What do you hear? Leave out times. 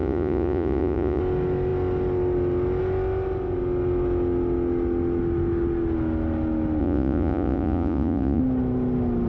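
Race jet boat's engine running hard at high revs, heard from on board. Its note holds steady, sags slowly.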